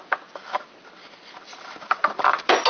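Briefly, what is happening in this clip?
Oil filler cap being turned and worked loose by a gloved hand: scattered small clicks and rubbing.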